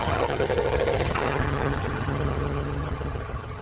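An engine being cranked by its starter, rapid even pulses, catching about a second in and settling into a low, steady idle that slowly fades.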